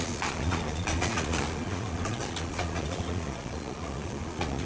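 Vintage electric streetcar running along its track: a steady low rumble from the moving car, with clusters of sharp clicks and clatter from the wheels on the rails.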